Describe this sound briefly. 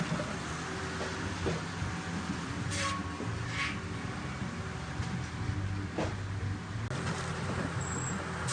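Hydraulic firewood processor running under load: a steady engine and hydraulic drone as it saws, splits and conveys logs. A few short sharp noises stand out.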